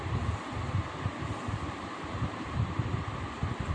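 Steady background noise of a running electric fan: an even hiss with an unsteady low rumble.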